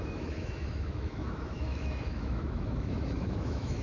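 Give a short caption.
Double-stack intermodal freight cars passing at speed: a steady rumble of steel wheels rolling on the rails.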